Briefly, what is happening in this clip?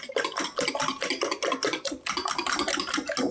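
A fork beating raw eggs in a glass mixing bowl.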